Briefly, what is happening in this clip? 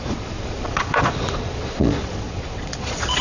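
Scattered small clicks and taps from handling and movement.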